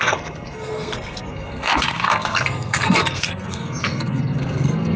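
A few sharp knocks and crunches, the loudest two about two seconds in, with a low engine drone growing louder from about halfway.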